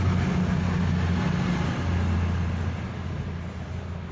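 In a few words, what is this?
train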